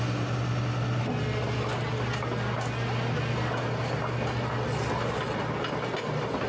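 Toy RC excavator working in gravel: a steady low motor hum, with stones clicking and clattering as the bucket digs in.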